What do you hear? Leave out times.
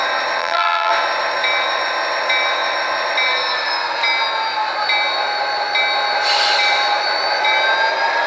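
Sound decoder of an HO-scale Athearn Genesis GP39X model diesel locomotive, playing the diesel engine running with the dynamic brakes on, their whine slowly rising and falling.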